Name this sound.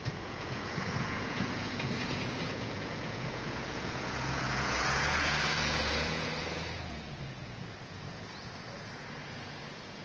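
road traffic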